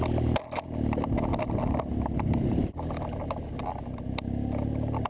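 BMW R100GS Paris-Dakar's air-cooled boxer twin engine running under throttle on a rough trail. The note dips briefly about half a second in and again near three seconds. Scattered knocks and rattles come from the bike jolting over the ground.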